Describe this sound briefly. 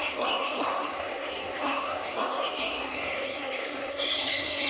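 Many birds calling together: a busy stream of short chirps and whistles, with lower, rapid calls mixed in.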